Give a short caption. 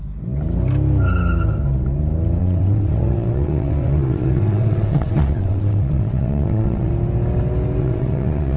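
Citroen C1's 1.0-litre three-cylinder petrol engine ticking over.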